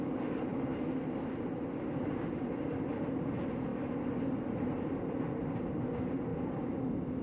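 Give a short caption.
Seoul subway train running, heard from inside the passenger car: a steady rumble with a low, even hum.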